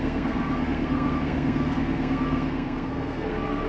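Marine travel lift's engine running steadily while its warning beeper sounds in short, regular beeps as the hoist takes the boat's weight in its slings.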